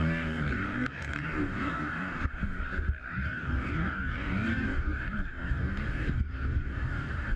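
Motocross bike engine under hard riding on a dirt track, its pitch rising and falling over and over with the throttle. The throttle briefly shuts off near the end.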